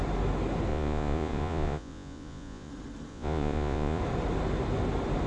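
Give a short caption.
Boeing 737-800 flight deck noise in flight: a steady rush of airflow with engine hum.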